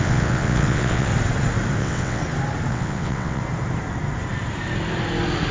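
Steady road traffic noise: a low rumble of passing vehicles.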